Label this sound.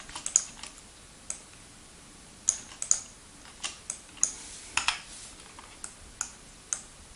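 mouse clicks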